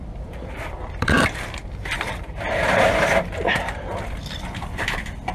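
Handling noises of work under a truck: a sharp knock about a second in, then a stretch of scraping and rustling, and a few small clicks.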